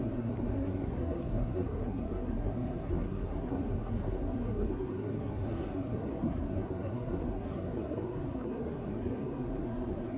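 Inside a diesel multiple-unit train rolling slowly into a station and coming to a stop: a steady low engine and running rumble with a faint hum, easing a little as the train slows.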